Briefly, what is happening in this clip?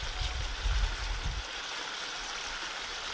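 Steady rush of water running throughout.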